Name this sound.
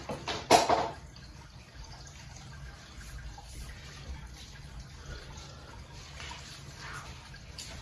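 room tone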